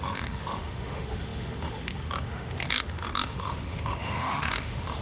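Neotropic cormorants calling at close range: a string of short, rough grunting calls from several birds.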